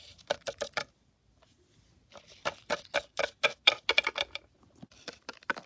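Hard plastic Littlest Pet Shop toy figures tapped against the set's floor as a hand hops them along: a quick run of clicks about half a second in, a longer, faster run from about two and a half to four and a half seconds in, and a few more near the end.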